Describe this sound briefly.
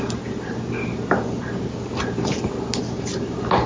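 Light taps of a chef's knife on a bamboo cutting board as imitation crab sticks are cut.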